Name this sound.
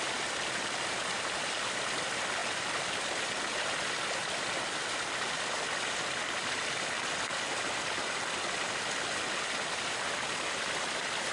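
running water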